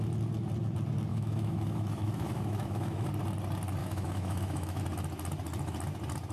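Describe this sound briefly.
Classic cars' engines running as they drive past one at a time.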